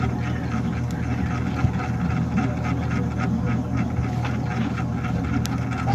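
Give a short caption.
Steady low mechanical hum, like a small motor running, with a fast even flutter.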